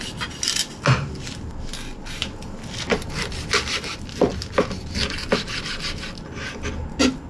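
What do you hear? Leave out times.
Kitchen knife cutting mackerel fillets into pieces on a plastic cutting board: many sharp taps of the blade on the board, mixed with rubbing and rustling as gloved hands handle the fish.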